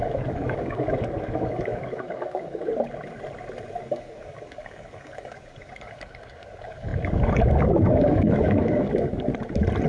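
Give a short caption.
Scuba diver breathing through a regulator, recorded underwater.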